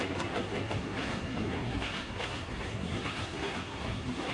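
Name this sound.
freight train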